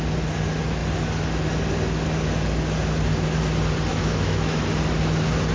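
A steady low machine hum over an even hiss, unchanging throughout.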